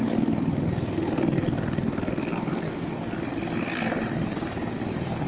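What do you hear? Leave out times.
Mil Mi-35 attack helicopter running close by.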